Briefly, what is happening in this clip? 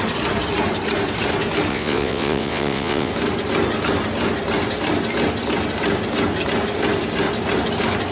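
High-speed vertical form-fill-seal sachet packing machine running, with a fast, even mechanical clatter and a steady high whine over it.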